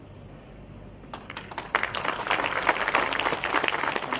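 Audience applauding: the clapping starts about one and a half seconds in and is loud and dense by about two seconds in.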